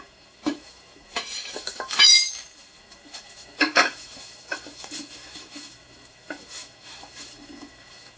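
Steel-on-steel clinks and clanks from a mini manual tire changer and its steel tire bar being handled on a small mower wheel. The loudest is a single ringing clang a little under two and a half seconds in, as the bar is set down on the concrete floor, followed by a pair of clanks about a second and a half later and lighter clicks as the changer's handle is worked.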